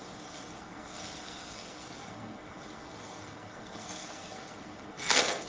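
Granulated sugar poured from a bowl, hissing softly as it falls onto pumpkin pieces. About four and a half seconds in, plastic cling film is pulled off its roll with a loud crackling rustle.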